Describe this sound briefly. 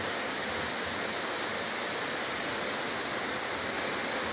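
Steady rushing of a waterfall.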